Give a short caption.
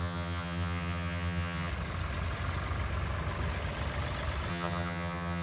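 Tractor engines running as a line of vintage tractors drives past one after another.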